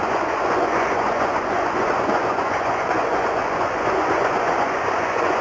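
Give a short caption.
Coaches of a 750 mm narrow-gauge steam train rolling past, wheels clattering and clicking on the rails while steam hisses from beneath them.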